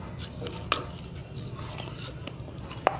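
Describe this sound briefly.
A dry fired-clay diya (terracotta oil lamp) being bitten and chewed, with many sharp, irregular crunches over a low steady hum.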